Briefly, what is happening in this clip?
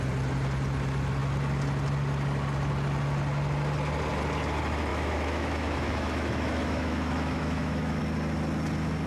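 Diesel semi truck (Western Star 4964) pulling an end-dump trailer.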